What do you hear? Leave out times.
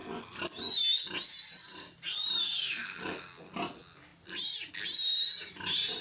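Newborn piglet squealing in repeated long, high-pitched bouts with short breaks, while it is held and its needle teeth are clipped.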